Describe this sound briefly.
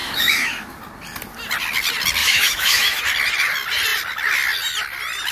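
A flock of gulls calling, with many harsh squawks overlapping into a steady clamour.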